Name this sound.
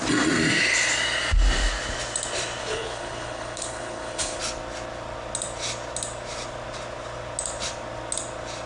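clicks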